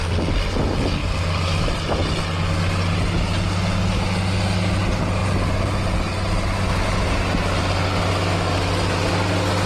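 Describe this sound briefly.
International Harvester 2+2 tractor's diesel engine running steadily under load as it pulls a tillage implement through the soil.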